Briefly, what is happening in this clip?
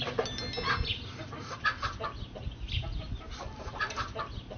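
Chickens clucking, a run of short calls one after another over a low background rumble.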